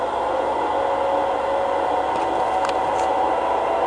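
Lionel Legacy Acela model passenger train running along the track: a steady whirring hum with a few faint clicks, growing slightly louder.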